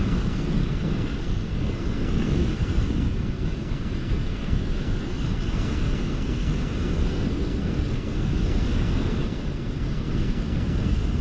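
Wind rushing over the microphone of a motorcycle riding at road speed, with the engine and tyre noise beneath it: a steady, deep rushing noise.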